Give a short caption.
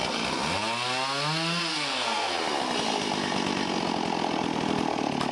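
Power saw cutting wood: a loud, continuous rasping whine whose motor pitch climbs and drops again in several surges.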